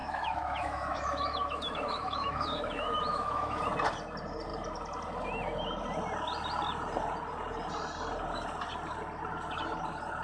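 Compact four-wheel tractor engine running steadily as it pulls a disc plough through the soil, with small birds chirping over it. A single sharp knock about four seconds in.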